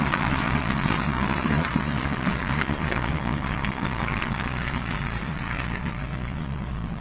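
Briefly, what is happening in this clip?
Tractor engine running steadily under load, driving an AgroTIGER Crusher 1300 stone crusher whose rotor cracks and grinds stones in the soil, with many sharp cracks over the engine hum.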